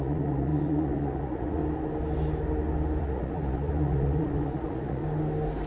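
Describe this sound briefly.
Steady low mechanical hum with a few held tones and a low rumble, from the Schlossberg-Bahn inclined lift's car and drive as the car approaches the station.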